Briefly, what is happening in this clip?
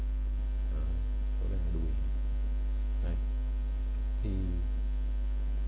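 Steady electrical mains hum in the recording.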